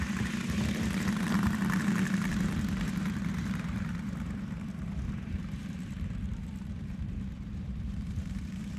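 A model biplane's seven-cylinder radial engine running at low throttle as the plane taxis on grass after landing. It is louder about one and a half seconds in as it passes close, then steadies, and the pitch rises a little near the end as the throttle is opened slightly.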